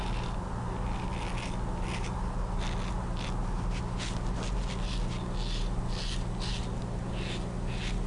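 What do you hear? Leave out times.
Soluna open-comb safety razor scraping through lathered stubble on the neck: many short, quick strokes in an uneven series, over a low steady hum.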